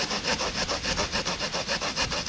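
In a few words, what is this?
hand saw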